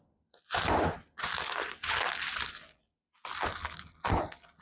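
Plastic packaging crinkling and crackling in several short bursts as a parcel is unwrapped, with a sharp crack about four seconds in.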